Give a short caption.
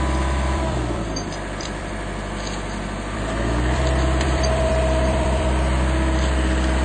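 Diesel engine of a John Deere digger running steadily while it holds a chained concrete block.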